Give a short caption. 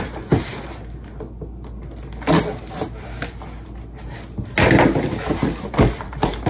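Cardboard shipping box being handled and its packing tape cut open.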